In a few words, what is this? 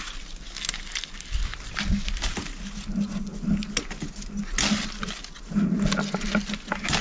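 rustling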